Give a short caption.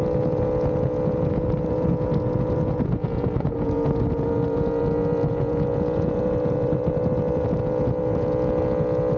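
Yamaha R1M's crossplane inline-four running through an SC Project exhaust at a steady cruise, over a constant low rush of wind and road noise.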